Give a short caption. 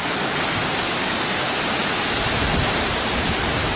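Wind gusting through the trees and grass, a steady rushing hiss, with gusts buffeting the microphone in low rumbles several times.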